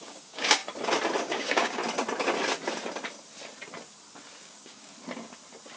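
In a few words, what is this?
engine hoist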